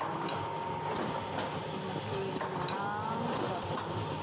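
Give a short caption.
Automatic soap-wrapping machine running steadily, with a thin steady whine and sharp mechanical clicks and knocks at uneven intervals.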